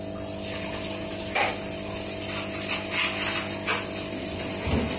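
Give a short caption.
Red-eared slider moving in shallow water in a plastic tub.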